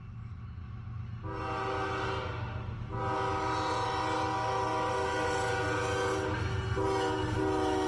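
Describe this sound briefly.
A diesel freight train approaches and passes. The locomotive's air horn sounds a chord.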